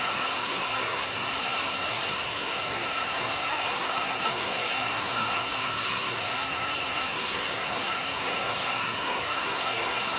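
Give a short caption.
Steady machine hum and hiss with a few constant tones, unchanging throughout.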